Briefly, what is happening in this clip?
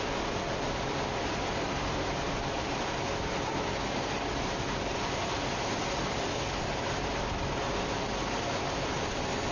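Steady, loud rushing noise of running machinery.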